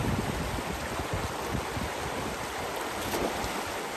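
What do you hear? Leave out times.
Stream water rushing steadily, with wind buffeting the microphone.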